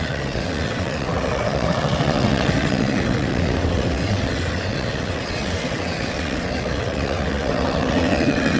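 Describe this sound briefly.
Cars of an intermodal freight train passing at about 70 mph.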